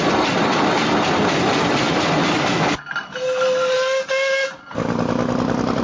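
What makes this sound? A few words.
steam whistle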